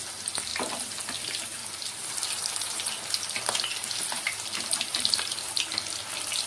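Masala-marinated chicken leg pieces deep-frying in hot oil in a kadai, the oil sizzling and crackling steadily. A few knocks of a perforated metal spatula against the pan are heard as the pieces are turned over, their first side cooked.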